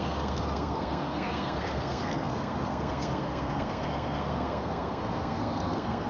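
Steady outdoor hiss of woodland air with a low rumble, and a few faint high chirps.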